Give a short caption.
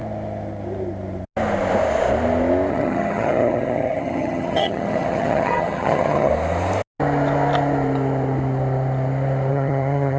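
Off-road 4x4 engines running hard under load, heard in three stretches separated by abrupt cuts. The engine note holds steady for long spells.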